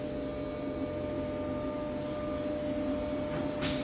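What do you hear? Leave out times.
Metal coil-processing line machinery running with a steady hum and a constant tone.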